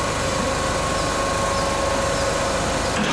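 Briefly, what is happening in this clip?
Railway station platform ambience.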